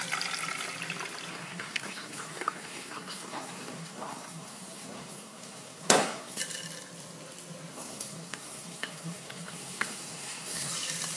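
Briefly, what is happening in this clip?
Vinegar-and-eggshell calcium solution trickling from a glass jar through a metal mesh strainer into another jar, with a few sharp clinks of glass against the strainer.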